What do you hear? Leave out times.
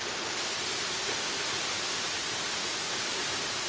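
A tall plunge waterfall: a steady, even rush of falling water.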